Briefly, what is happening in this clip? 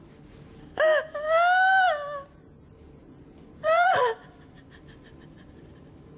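A woman screaming in anguish.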